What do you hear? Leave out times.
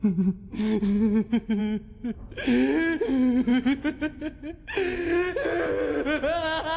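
A young man's voice-acted laughter from an anime.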